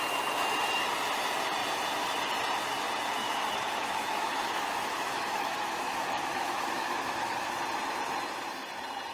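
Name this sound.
diesel engine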